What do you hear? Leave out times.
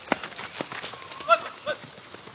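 Cattle hooves trotting over dry leaves and dirt: a scatter of irregular short steps. A few short rising-and-falling whistle-like notes sound over them.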